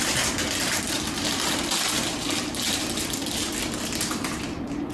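Light clinks and rustles of a breakfast table: a spoon against a bowl and a small packet being handled, with one sharper clink about two seconds in.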